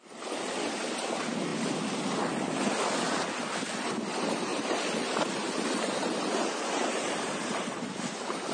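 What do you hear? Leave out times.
Wind and waves on open sea.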